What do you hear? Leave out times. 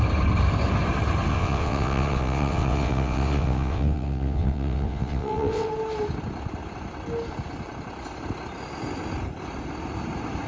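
Diesel engine of a Mack Granite GU713 tri-axle dump truck running as the truck drives, louder in two stretches.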